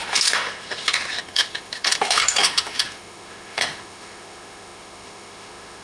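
Quick run of small metallic clicks and clinks from handling tools and a light in a car's engine bay, lasting about three and a half seconds, then one more clink a moment later before it falls to faint hiss.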